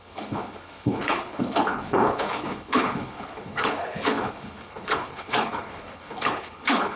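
Hydraulic tube bender's bottle jack being pumped by its hand lever: a steady series of short mechanical clacks, a little over two a second, as the ram forces the roll-cage tube into the bending die.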